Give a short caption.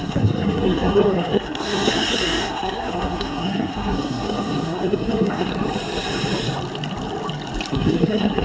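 Scuba regulator breathing heard underwater.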